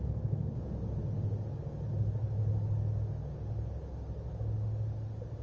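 A low, steady rumble with a hum in it, swelling and easing a little.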